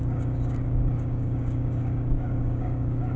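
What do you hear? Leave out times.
Common pheasants foraging in snow, with faint scattered pecking and scratching ticks, over a steady low hum.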